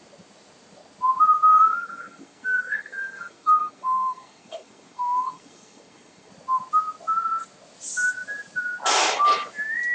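A person whistling a tune: a string of clear held notes stepping up and down in pitch, beginning about half a second in. A short burst of noise cuts in near the end.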